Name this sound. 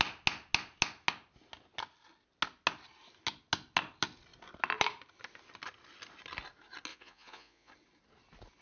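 hammer on anvil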